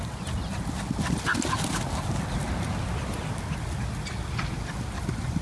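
A steady low rumble, like wind on the microphone, with a scattered handful of soft knocks and ticks, most of them between about one and two seconds in and again around four and a half to five and a half seconds.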